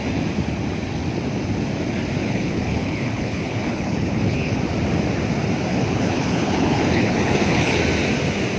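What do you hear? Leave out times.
Heavy surf breaking on a sand beach.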